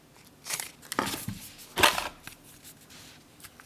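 Packaging wrap being pulled and rustled off a Beats Studio Buds earbud case: a few short scraping rustles, the loudest about two seconds in, then small handling ticks.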